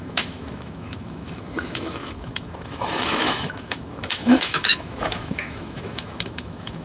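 Scattered light clicks and taps of metal tongs and cutlery against a plate, with a brief rustle a little past two and a half seconds in and a quick cluster of sharper clicks about four and a half seconds in.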